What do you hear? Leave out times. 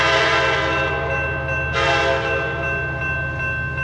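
A diesel locomotive's air horn sounding several long blasts, the train moving past and away, while a grade-crossing warning bell rings steadily.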